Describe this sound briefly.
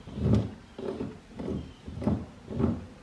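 Pickering steam engine governor turned by hand with its flyballs spinning.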